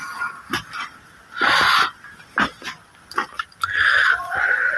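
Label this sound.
chicken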